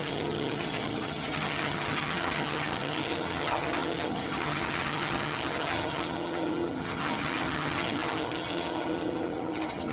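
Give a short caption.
Upright vacuum cleaner running over a shag rug and sucking up a crunchy mix of small plastic bottle caps and beads, with dense rattling and crackling over a steady motor hum.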